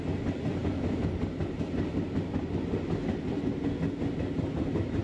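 Train running along the track: a steady rumble of wheels on the rails.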